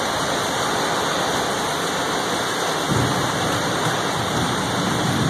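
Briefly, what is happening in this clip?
Steady rain of a severe thunderstorm.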